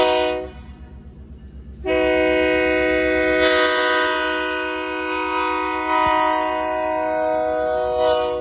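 Diesel freight locomotive's horn sounding for a grade crossing: a short blast, then a long blast held for about seven seconds until the locomotive reaches the crossing. After the horn stops, the low rumble of the train rolling past.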